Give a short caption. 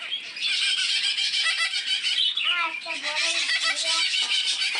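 Ring-necked parakeet chicks giving a dense run of rapid, high, chattering begging calls, the food-begging of young hand-fed nestlings.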